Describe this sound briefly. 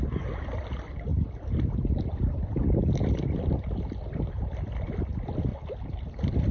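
Wind buffeting the microphone in uneven gusts, a low rumbling noise, with faint lapping of water at the shore.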